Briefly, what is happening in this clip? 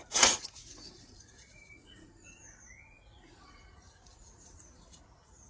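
Plastic housing of a Huawei mobile WiFi hotspot clicking and snapping as it is prised apart to free the circuit board.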